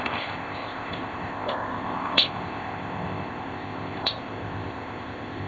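Steel tape measure being drawn out and handled against an empty steel propane tank: a few sharp metallic clicks and taps with a brief rustle, over a steady low hum.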